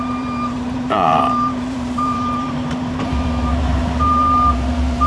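Reversing alarm on a backing semi-truck, beeping about once a second. A truck engine's low rumble comes in about three seconds in.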